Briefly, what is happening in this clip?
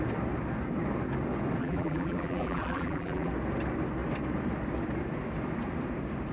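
Steady road and wind noise from a vehicle driving on a paved road.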